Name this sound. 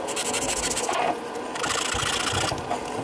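sandpaper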